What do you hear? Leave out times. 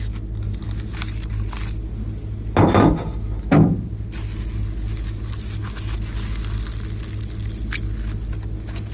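Hands stretching, pulling and squishing sticky slime, with soft tearing and crinkling sounds.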